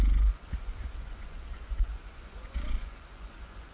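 Two short gusts of air rumbling on the microphone at a trumpet's bell, one at the start and a shorter one about three seconds in, with a single light click between them.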